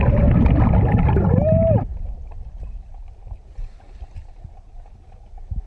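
Scuba diver's regulator exhaust: a loud rush of exhaled bubbles for about two and a half seconds, with a brief rising-then-falling whistle-like tone at its end, then it drops away to a much quieter underwater background.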